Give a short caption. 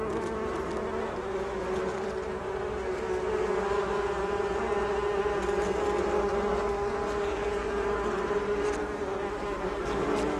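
A swarm of honeybees buzzing around their hives, many wavering drones layered together, over a steady low hum.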